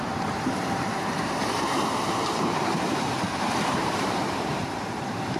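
Wind buffeting the microphone over the steady wash of waves.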